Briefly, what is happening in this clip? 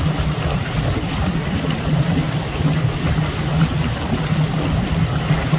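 Wind buffeting the microphone over choppy lake water, with a steady low hum underneath.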